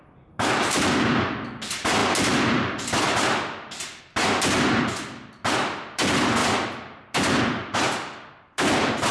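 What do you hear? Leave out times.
Kalashnikov USA KOMRAD 12-gauge semi-automatic firing a string of shots from its drum magazine.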